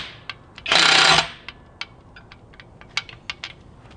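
Small metallic clicks and taps of steel rocker arms being worked by hand on the rocker shaft of a BMW M20 cylinder head, one of them binding on the shaft. A brief loud rushing burst comes about a second in.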